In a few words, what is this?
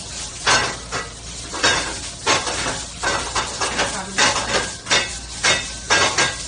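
frying pan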